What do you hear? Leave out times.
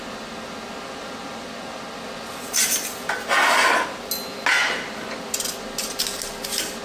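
Steel square tubing clanking and scraping against a steel welding table as frame pieces are set down and slid into place, in several separate bursts with a metallic ring.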